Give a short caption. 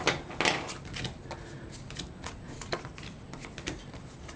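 Playing cards being sorted by hand and laid down onto piles on a table: a string of quick, irregular card flicks and taps.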